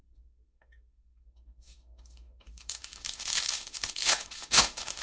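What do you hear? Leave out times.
Foil trading-card pack wrappers being torn open and crinkled, in two bursts with a pause between, and light clicks of cards being handled before them.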